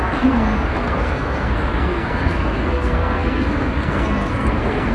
Cetatuia Park, Cluj-Napoca, Rumänien - Cluj, hillside monument view
On a hill nearby a socialistic monument viewing the city. The noise scape of the downhill city and some visitors talking.
Soundmap Fortess Hill/ Cetatuia - topographic field recordings, sound art installations and social ambiences
17 November 2012, 16:40